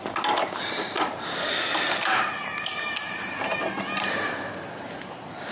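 Ratchet wrench clicking in short, irregular strokes as it threads a motorcycle's front axle into the fork.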